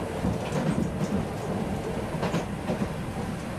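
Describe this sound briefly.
Hiroshima tram running along the track, heard from inside the driver's cab: a steady low rumble from the running gear, broken by irregular sharp clicks and knocks as the wheels cross rail joints.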